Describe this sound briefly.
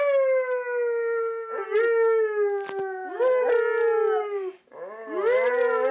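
A dog howling.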